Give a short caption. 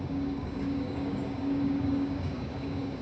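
Stadler FLIRT electric multiple unit running past along the platform.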